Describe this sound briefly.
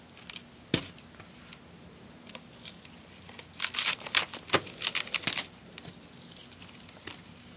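Sticky protective film being peeled off a sand-art board's adhesive surface, with crackling and scattered sharp ticks.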